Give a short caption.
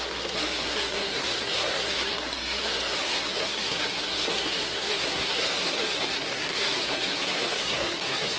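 Heavy tropical-storm rain pelting a car's roof and windshield, heard from inside the car as it drives, a loud steady hiss.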